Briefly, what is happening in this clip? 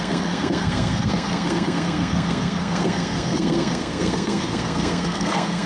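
Steam locomotive working slowly, with scattered knocks and exhaust noise over a steady low hum.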